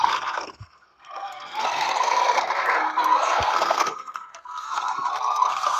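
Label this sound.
toy car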